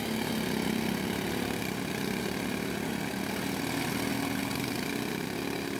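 Several riding lawn mower engines running at once: a steady drone of overlapping engine pitches.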